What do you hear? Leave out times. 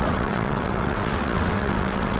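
Multirotor drone's motors and propellers running steadily, a constant hum with a loud rush of wind over the onboard camera's microphone.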